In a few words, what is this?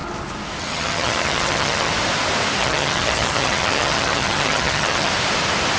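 stream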